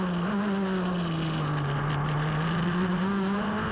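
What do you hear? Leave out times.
Revolt 3P0 race car's engine heard from the open cockpit, running hard under load on a hillclimb.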